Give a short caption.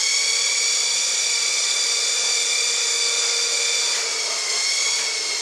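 Small DC toy-car motor and gearbox spinning a toy-helicopter propeller on a homemade fan-driven RC car, giving a steady high whine.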